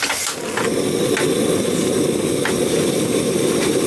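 A few quick clicks, then from about half a second in a steady low rushing noise with an occasional light tick: a pan of sake, water, mirin, sugar and soy sauce heating on the stove, being brought up to a boil for simmering fish.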